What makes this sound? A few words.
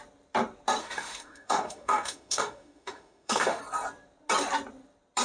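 spatula and pan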